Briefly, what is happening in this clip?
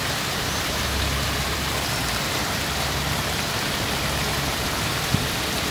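Water from an ornate stone fountain's jets splashing steadily into its basin.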